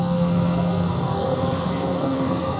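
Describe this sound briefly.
Caterpillar hydraulic excavator's diesel engine running steadily.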